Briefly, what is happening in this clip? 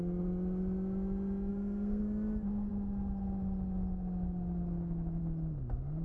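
BMW S1000RR's inline-four engine with an Akrapovič exhaust, heard from the rider's seat. It pulls up through the revs.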